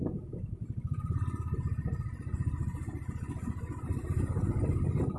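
A road vehicle driving: a low, rapidly pulsing rumble of engine and road noise, with a faint steady whine from about a second in until shortly before the end.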